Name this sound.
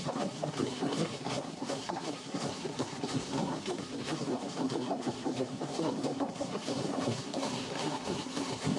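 water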